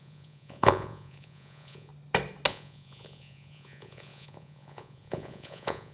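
Oxone stand mixer being assembled: a plastic bowl knocks down onto the mixer's base about half a second in, followed by sharp plastic-and-metal clicks, two close together and two more near the end, as the bowl is seated and the metal beater hook is snapped into the mixer head.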